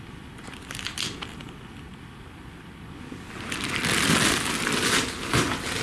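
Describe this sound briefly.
Clear plastic bag crinkling and rustling in three spells as small plastic parts are handled and unwrapped from it, with a few sharp clicks between.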